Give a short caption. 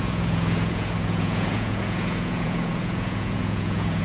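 US Navy patrol boat running at speed: a steady engine drone under the rush of spray, water and wind.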